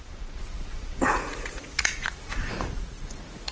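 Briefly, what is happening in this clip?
Hand tools working on a motorcycle's front fork: irregular metallic clicks, clinks and knocks with short scraping sounds, as the fork pinch bolts are tightened.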